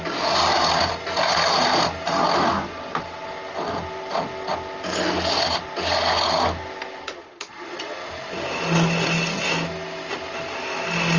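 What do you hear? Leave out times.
Gouge cutting into the inside of a spinning locust-wood mortar blank on a lathe, with the hiss of shavings coming off.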